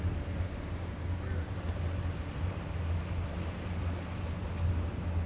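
Motorboat under way: a steady low engine drone under a rushing hiss of water and wind.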